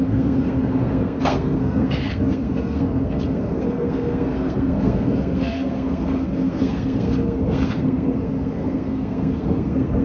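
Interior running noise of an E257 series limited express car under way: a steady low hum with a constant tone over the even rumble of the train, and a few faint clicks and rattles.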